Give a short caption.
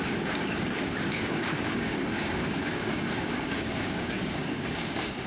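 Four-wheeled goods wagons of a steam-hauled freight train rolling past close by, their wheels clattering over the rail joints over a steady rumble.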